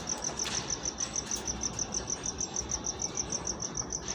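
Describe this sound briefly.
A cricket chirping in a steady, rapid, high-pitched trill that never stops.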